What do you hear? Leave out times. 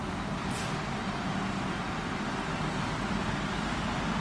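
Diesel engines of fire trucks running as they pull out of the station and drive off.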